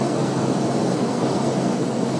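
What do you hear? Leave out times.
Steady, loud cabin drone inside a Piper Meridian's cockpit on approach: its single Pratt & Whitney PT6A turboprop and propeller running with airflow noise, a low hum underneath.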